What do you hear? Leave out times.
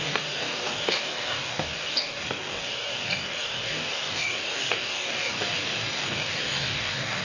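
Electric meat band saw running steadily while cutting through meat and bone.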